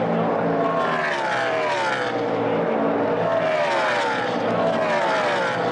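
NASCAR Camping World Truck Series race trucks' V8 engines at racing speed, passing one after another. Each engine note drops in pitch as it goes by.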